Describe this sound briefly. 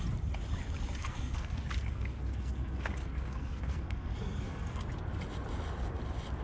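Steady low rumble of wind buffeting the camera microphone, with scattered small ticks and splashes of water lapping against the jetty rocks.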